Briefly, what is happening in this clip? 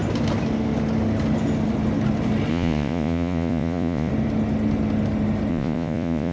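Scania bus's engine cooling fan and engine running, a loud steady drone heard inside the lower-deck cabin while the bus is moving.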